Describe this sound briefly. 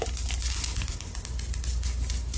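Thin foil wrapper being picked and peeled off an earth-shaped Planet Gummi by fingertips: a dense run of small crinkling clicks and crackles, close to the microphone, over a steady low hum.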